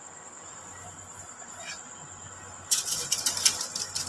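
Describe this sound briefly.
A spatula scraping thick, cooked kalakand (milk-and-sugar fudge) mixture out of a pan into a foil-lined tray.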